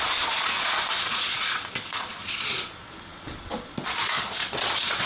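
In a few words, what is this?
paper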